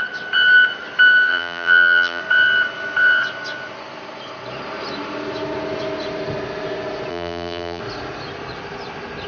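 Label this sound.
back-up alarm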